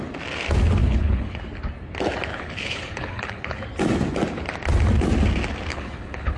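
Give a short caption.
Aerial fireworks display.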